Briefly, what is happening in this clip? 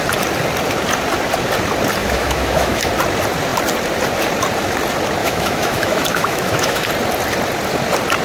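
Steady rush of flowing river water, with faint trickling and a few light ticks as a plastic gold pan is tilted in the current and water and gravel wash off its lip.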